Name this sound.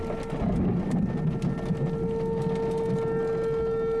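tornado siren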